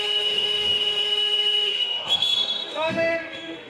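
Sports-hall scoreboard buzzer sounding one long, steady, high-pitched tone for about two seconds. Voices call out near the end.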